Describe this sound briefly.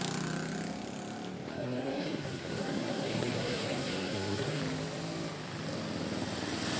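A small petrol engine running, its whine rising and falling in pitch.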